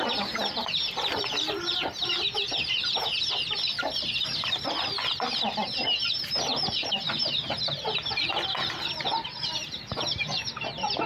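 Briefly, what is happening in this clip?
Young chickens feeding together from a plastic tray: a constant stream of short, high cheeping calls and clucks over many quick pecking taps.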